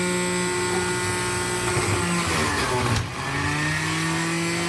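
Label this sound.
juicer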